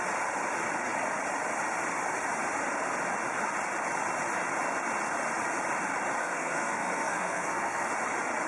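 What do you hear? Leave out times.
Eurocopter EC135 helicopter running on the ground before lift-off: its twin turbine engines and spinning rotor make a loud, steady rushing noise.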